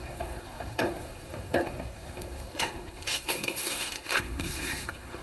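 A few sharp metal clinks from a car jack's crank rod being handled, then smaller knocks and a rough scrape as a brick is moved on paving stones.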